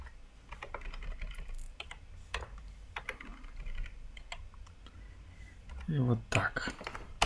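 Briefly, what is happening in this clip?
Typing on a computer keyboard: separate key presses in short, irregular runs with brief pauses between them.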